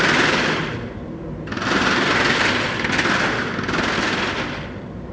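Flip-dot display wall, its many round discs flipping over in a dense, rapid clicking rattle that comes in waves as patterns sweep across the matrix. One short wave at the start, a longer one from about two seconds in to nearly four, then a fading tail, a brief lull and a new wave at the end.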